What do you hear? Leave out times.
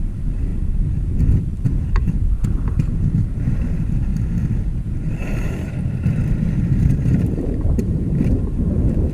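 Inline skate wheels (90 mm Undercover urethane wheels) rolling over asphalt: a steady low rumble with scattered clicks, mixed with some wind on the microphone.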